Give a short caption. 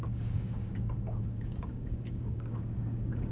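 Steady low hum of a boat motor.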